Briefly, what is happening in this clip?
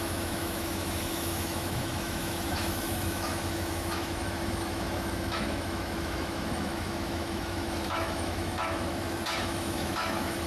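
Heavy construction machinery running with a steady droning hum, the rotary drilling rigs of a piling site.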